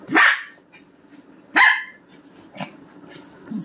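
Small dog giving two short, sharp barks about a second and a half apart while play-fighting with a person's hand, with a couple of softer sounds after them.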